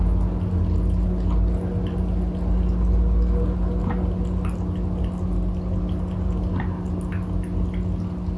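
Cat lapping water from the bowl of a cat water fountain: faint, irregular small wet clicks, with water dripping and trickling into the bowl over a steady low hum.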